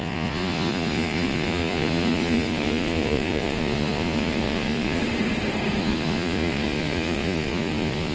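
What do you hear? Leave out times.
Russian suburban electric multiple unit pulling into a station.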